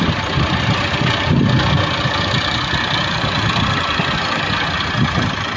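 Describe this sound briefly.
Diesel engines of a Massey Ferguson 260 tractor and a wheeled excavator running as the tractor hauls a loaded trolley through loose sand, with uneven low rumbling surges.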